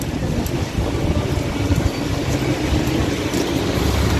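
Road traffic with wind buffeting the microphone: a steady low rumble that rises and falls unevenly.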